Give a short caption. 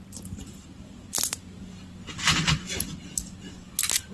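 Loose faux-pearl and glass beads clicking and clinking against each other in a palm as more are picked up one by one. The clicks are sharp and irregular, about ten of them.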